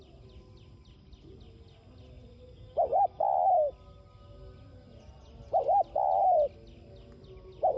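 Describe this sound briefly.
Spotted dove cooing.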